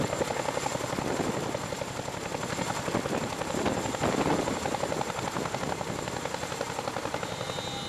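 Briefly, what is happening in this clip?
CH-47 Chinook tandem-rotor helicopter hovering.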